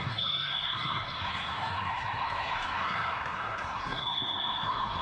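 Volleyball rally sounds: sharp hits of the ball, shoe squeaks on the court floor, and players shouting as the point ends.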